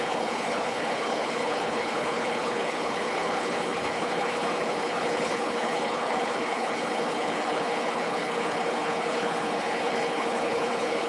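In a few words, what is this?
hand tools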